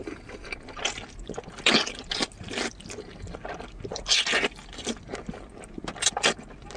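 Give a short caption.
Wet slurping of wide, flat noodle sheets in sesame sauce, in many short, irregular bursts, with chewing between them.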